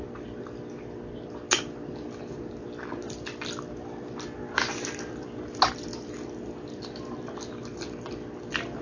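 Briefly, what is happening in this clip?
Close-up chewing of braised pork hock and rice, with wet, sticky mouth clicks and lip smacks at irregular moments. A steady low hum runs underneath.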